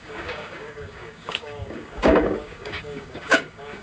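A heavy thump about two seconds in and a sharp knock near the end, as the wooden mortar rack is shifted and handled on a carpeted floor, with a faint voice underneath.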